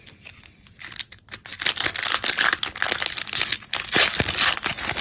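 Foil wrapper of a baseball card pack being torn open and crinkled: a dense crackle that starts about half a second in and runs until just before the end.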